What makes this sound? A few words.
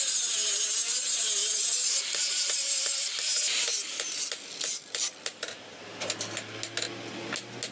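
hammer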